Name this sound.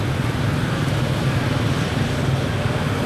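road traffic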